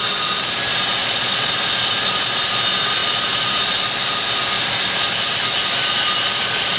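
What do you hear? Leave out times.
Die grinder running at high speed, its burr cutting metal out of the aluminum exhaust port of a Dart Pro 1 big-block Chevy cylinder head: a steady high whine over a grinding rasp.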